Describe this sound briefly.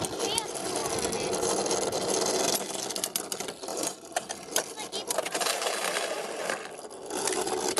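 Two metal-wheeled Beyblade spinning tops launched into a plastic stadium.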